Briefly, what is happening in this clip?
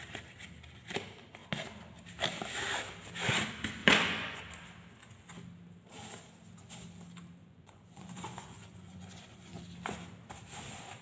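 Cardboard box being opened and a tablet in plastic wrapping taken out and handled.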